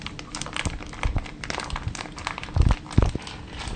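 Clear plastic food pouch crinkling and crackling as defrosted fresh dog food is squeezed out of it into a dog bowl, with two dull thumps close together about three seconds in.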